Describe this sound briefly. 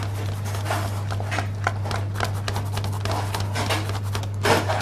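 Busy kitchen sounds: clinks and knocks of pots, pans and utensils over a steady low hum.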